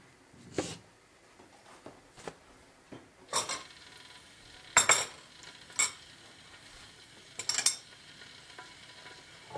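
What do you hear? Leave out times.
Kitchen handling.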